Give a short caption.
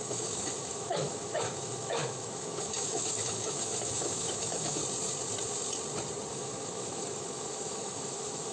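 Food sizzling in a frying pan.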